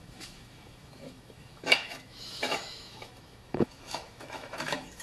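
A red ZTTO BB109 bottom bracket cup being threaded by hand into a bicycle frame's bottom bracket shell: a handful of light metallic clicks and a brief scrape as the cup is handled and turned on its threads.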